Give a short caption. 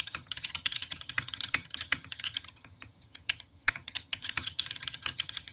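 Steady fast typing on a custom mechanical keyboard: a polycarbonate-cased 65% board with a polycarbonate plate, lubed and filmed Gateron Tangerine linear switches and GMK keycaps, giving a continuous patter of keystrokes.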